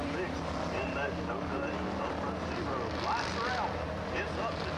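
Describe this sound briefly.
The V8 engines of a pack of Ford Crown Victoria race cars running steadily at low speed, with a few slight pitch changes as the cars circle slowly in single file.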